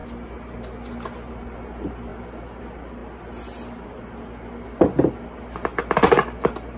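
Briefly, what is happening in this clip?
Vintage Zenith Trans-Oceanic H500 tube radio giving off a steady low hum and hiss between stations.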